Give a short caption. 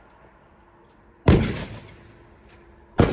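Consumer aerial fireworks firing in rapid succession.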